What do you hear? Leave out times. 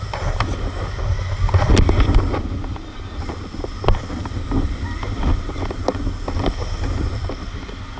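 Wind buffeting the microphone of a body-worn camera during an abseil down a tower, heard as a steady low rumble. A few sharp clicks and knocks stand out, about four across the span.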